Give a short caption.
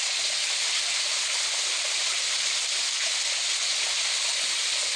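Small waterfall on a forest stream spilling over rocks: a steady, hissy rush of falling water.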